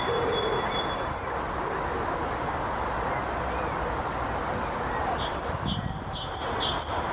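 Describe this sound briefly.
Outdoor birdsong: high, quick chirps from small birds repeat throughout over steady background noise.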